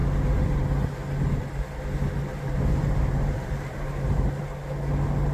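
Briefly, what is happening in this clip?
Cabin noise inside a Ram TRX pickup cruising at about 60 mph: a steady low drone from its supercharged 6.2-litre V8 and the tyres, over road noise.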